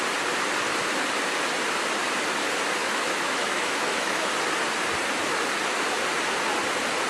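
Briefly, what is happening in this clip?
Waterfall.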